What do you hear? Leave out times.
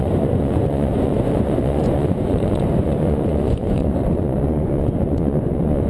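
Steady, low rumble of in-flight airflow buffeting the microphone of a paraglider's harness-mounted camera.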